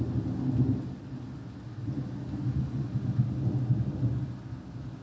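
Rolling thunder rumbling low, swelling about half a second in and again a few seconds later, over the faint hiss of heavy rain.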